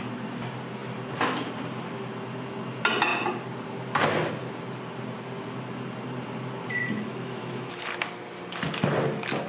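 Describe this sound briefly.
Microwave oven running with a steady hum.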